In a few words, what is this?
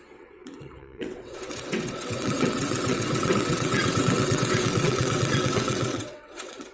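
sewing machine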